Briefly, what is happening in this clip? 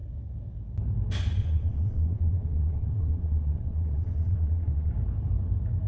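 Steady low rumble inside a ferry under way, the drone of the ship's engines and ventilation.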